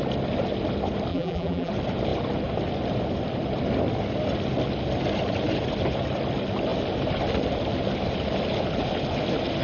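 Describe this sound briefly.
Low, steady rush of water along a small sailboat's hull under sail, mixed with wind on the deck-mounted camera's microphone.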